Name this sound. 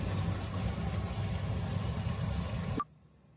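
stove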